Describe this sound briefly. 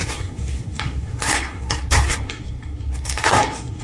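Irregular knocks and clicks.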